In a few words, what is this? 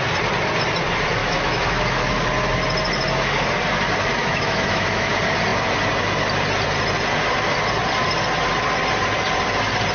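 truck engine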